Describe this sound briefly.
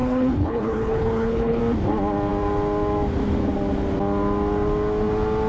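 Kawasaki Ninja ZX-10R's inline-four engine running at cruising speed, its pitch slowly climbing.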